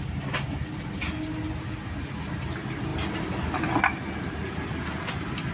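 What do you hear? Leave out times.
A motor vehicle engine idling steadily, with a few scattered light clicks.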